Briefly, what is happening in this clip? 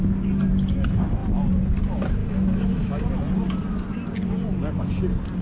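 Outdoor walking ambience: a constant low rumble, people's voices, and footsteps on pavement.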